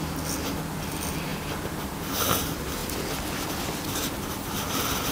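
Straight razor scraping stubble off a man's face through shaving gel, in short rasping strokes, with a louder stroke about two and a half seconds in and another run of strokes near the end.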